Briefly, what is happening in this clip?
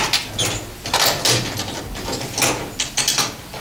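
A run of irregular knocks, scrapes and rattles from a wooden animal travel crate as its door latches are worked and an eagle turns around inside it on its way out.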